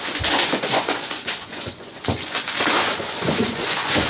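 Cardboard box being torn and cut open: irregular rustling and scraping of the cardboard, with one louder rip about three seconds in.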